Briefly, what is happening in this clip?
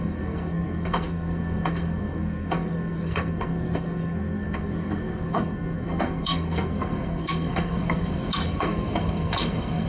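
A long-handled spoon stirring wort in a plastic fermenting bucket, clicking and tapping against the bucket's sides at irregular intervals, over a steady low hum.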